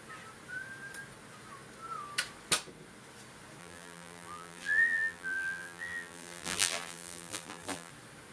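A person whistling a few short, gliding phrases of a tune, broken by several sharp clicks, the loudest about two and a half seconds in and around six and a half seconds in.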